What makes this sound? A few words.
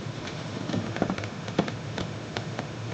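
handling noise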